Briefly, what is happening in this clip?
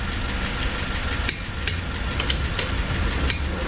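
Air impact wrench tightening a car's wheel nuts, hammering in short runs again and again, over a steady low hum.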